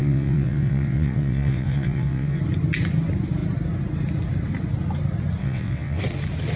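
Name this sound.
rumble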